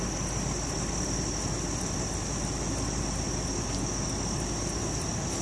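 Steady drone of a great mass of honey bees at a hive crowded with bees, with a continuous high cricket trill over it.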